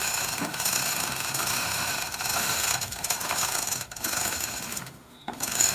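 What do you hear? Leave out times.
Manual chain hoist being hauled hand over hand to lift a heavy timber beam: the hand chain rattles through the block and the hoist clicks fast and steadily as it ratchets.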